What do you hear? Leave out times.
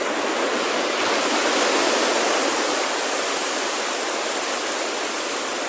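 Small waves breaking and washing up a sandy beach.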